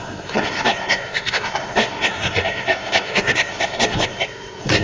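French bulldog panting with quick, irregular breaths while it wriggles on its back on a carpet. There is one louder thump a little before the end.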